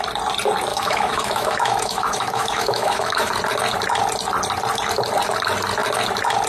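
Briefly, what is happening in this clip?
Dense crowd noise of a large dining hall, with cutlery and dishes clinking throughout.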